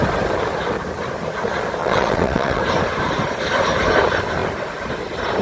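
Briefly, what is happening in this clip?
Jet engines of a twin-engine narrow-body airliner on final approach with landing gear down, a steady noise that slowly fades as the aircraft moves away toward the runway.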